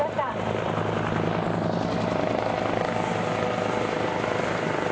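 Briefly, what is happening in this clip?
Military helicopters' rotors and turboshaft engines running loudly at close range.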